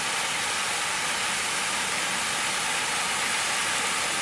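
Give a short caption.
Steady, even rushing hiss with a faint steady whine running through it, unchanged throughout.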